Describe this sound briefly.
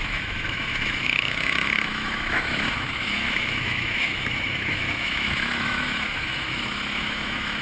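KTM dirt bike's engine running steadily while the bike is ridden along a dirt trail.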